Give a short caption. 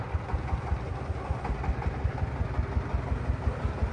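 Engine of a small three-wheeled brick-carrying dump truck running with a steady, rapid chugging beat as it drives loaded.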